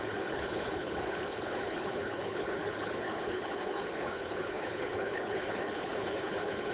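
Steady noise on a Boeing 747 flight deck from its engines running at low taxi thrust, with an even rush of air and a faint low hum and no change in level.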